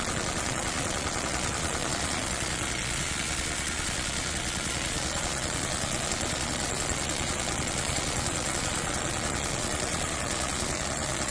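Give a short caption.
Large shop air compressor running steadily under test, a loud continuous motor hum.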